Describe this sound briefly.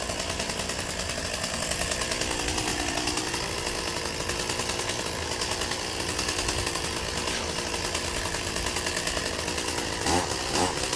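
Petrol chainsaws running steadily at idle and revved up and down in short bursts several times.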